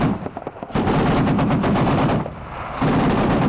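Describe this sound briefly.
M2 Browning 12.7 mm (.50-calibre) heavy machine gun firing in many short bursts with brief pauses between them.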